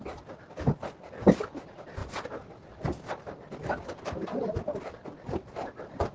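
Hard breathing and short irregular thumps as a man does burpees, his hands landing on bricks and his feet on a stone floor, about one sharp sound every half second to a second.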